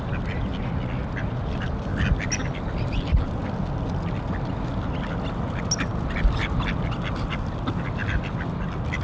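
A flock of mallards quacking and calling in many short, overlapping calls. A low thump sounds about three and a half seconds in.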